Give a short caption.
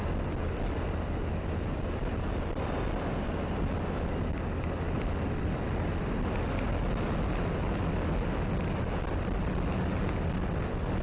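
Honda Verza motorcycle riding along a street.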